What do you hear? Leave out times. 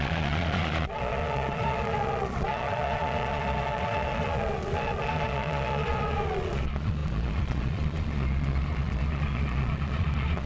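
Steam locomotive running with a steady low rumble.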